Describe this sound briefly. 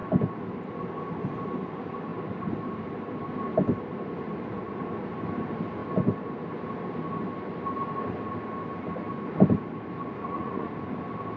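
Road and tyre noise inside a Tesla Model 3 cruising at highway speed.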